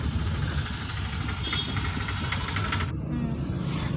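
Steady road and engine noise inside a moving car's cabin: a low rumble with a hiss over it. The hiss cuts off sharply about three seconds in, leaving only the rumble.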